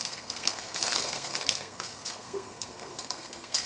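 Crinkling plastic bag of shredded cheese being handled and shaken out into a measuring cup: a dense rustle full of little clicks, loudest in the first couple of seconds and then thinning out.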